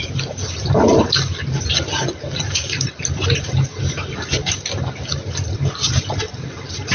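Close-miked eating sounds: wet slurping of spicy instant noodles and chewing with small crunchy bites of fried chicken nuggets, many short clicks and smacks, with a louder wet slurp about a second in. A low steady hum runs underneath.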